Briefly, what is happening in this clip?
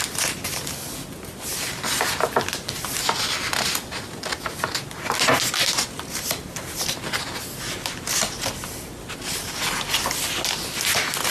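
Paper pages of a journal, thick with pasted-in tickets, labels and banknotes, being turned by hand.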